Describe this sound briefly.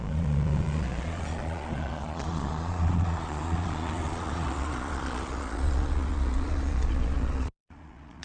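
Jeep Wrangler 392's V8 engine running and revving as it crawls off-road through tall grass, its pitch rising and surging briefly.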